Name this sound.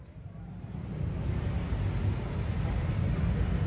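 street traffic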